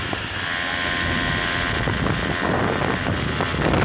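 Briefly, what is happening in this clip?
A vehicle driving along a dirt track, its engine mixed with heavy wind noise on the microphone.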